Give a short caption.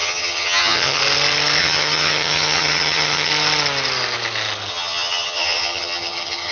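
A few handling clicks.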